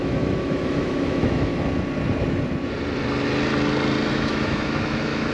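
Yamaha Tenere 700's parallel-twin engine running at a steady cruise under way, with low wind and road rumble. About halfway through the sound changes as the bike is on a gravel road, with a steady hiss from the loose surface over the engine's hum.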